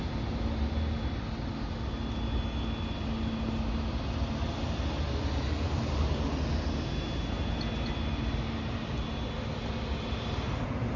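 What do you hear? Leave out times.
An emergency vehicle's siren wailing.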